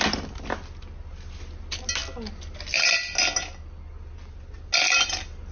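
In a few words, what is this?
ice cubes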